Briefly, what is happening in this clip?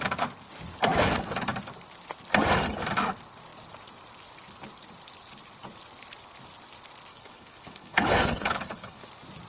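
A 15 hp Evinrude two-stroke outboard is pull-started by hand: about ten short cranking pulls of the recoil starter come in three bunches, with pauses between them.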